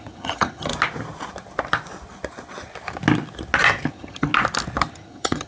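Scattered light clicks and rustles: handling noise from a phone held in the hand, several louder knocks near the middle.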